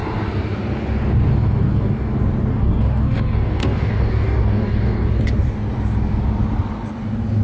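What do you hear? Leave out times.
Mercedes-AMG C43's twin-turbo V6 idling steadily.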